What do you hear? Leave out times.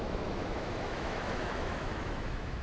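A steady, even rush of water noise, like an underwater or surf ambience, with no distinct events.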